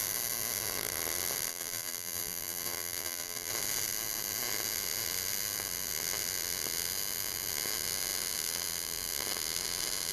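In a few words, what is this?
welding arc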